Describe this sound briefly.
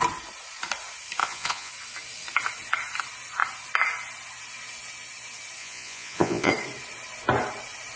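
Diced onion and red pepper sizzling in hot olive oil in a saucepan, with a steady hiss, while a plastic spoon stirs them, scraping and tapping against the pan at irregular moments.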